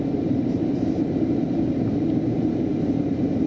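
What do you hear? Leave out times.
Steady cabin noise inside an airliner in flight: turbofan engine and airflow as a constant low rumble, with a faint, high, steady whine above it.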